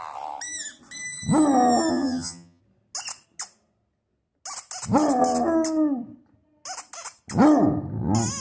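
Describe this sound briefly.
Basset hound howling.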